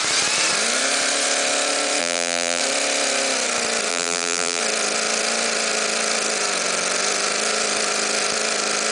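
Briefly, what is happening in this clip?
1/6-scale model Duesenberg straight-eight engine with four valves per cylinder, running on propane through a model-aircraft carburetor: a fast, steady, high-pitched buzz.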